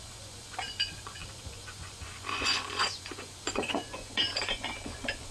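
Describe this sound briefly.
Steel engine-stand brackets, bolts and hand tools clinking and knocking together as they are handled and offered up to the engine, a rapid irregular run of sharp metal clinks, some ringing briefly.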